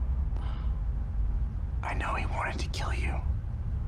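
A person whispering briefly, about two seconds in, over a low steady hum.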